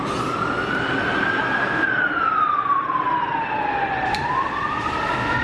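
SkyTrain car's linear induction motor whining, its pitch following the train's speed: rising for about two seconds, falling for about two more, then turning and rising again, over a steady higher tone and a low rumble.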